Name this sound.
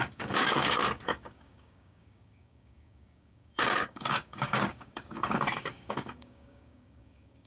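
sockets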